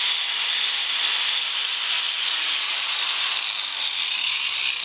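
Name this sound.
angle grinder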